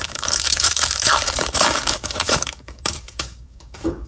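Foil wrapper of a trading-card pack being torn open and crinkled by hand, the loudest rips about one and a half seconds in, followed by a few light crinkles.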